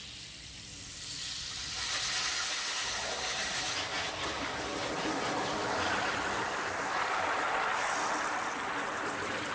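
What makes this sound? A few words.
soundtrack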